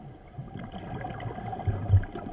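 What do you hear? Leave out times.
Scuba diver breathing through a regulator underwater.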